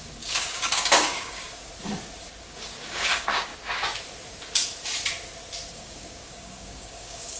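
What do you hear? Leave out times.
Kitchen work at a counter: dishes and utensils clinking and knocking, with liquid poured from a bottle into a glass bowl of water holding strawberries and cherry tomatoes.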